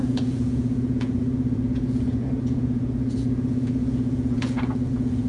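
A steady low hum, with a few faint ticks and rustles as sheets of construction paper are moved and a blank sheet is laid down.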